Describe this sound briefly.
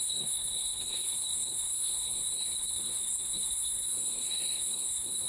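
Tropical rainforest insect chorus.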